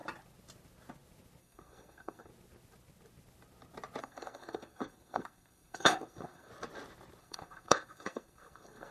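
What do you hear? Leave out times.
A small cardboard box being handled and opened by hand: scattered taps, scrapes and rustles of cardboard and packing tape, with a few sharp clicks.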